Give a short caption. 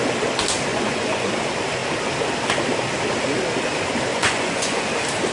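Shallow forest stream running over rocks, a steady rush of water.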